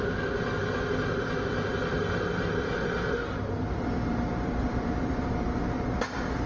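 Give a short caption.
XSharp tool-sharpening grinder running with coolant spraying inside its shield as it recalibrates the wheel to the dressing stone.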